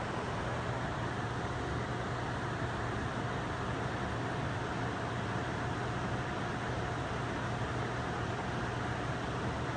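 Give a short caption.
Hydroelectric generating unit (water turbine and generator) running.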